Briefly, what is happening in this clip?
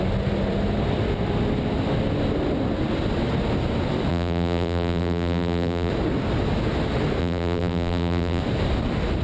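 Ski-Doo snowmobile engine running under throttle over a steady rush of noise.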